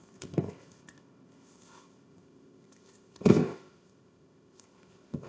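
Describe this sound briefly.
Hand work on a drone frame part: light clicks and rustles.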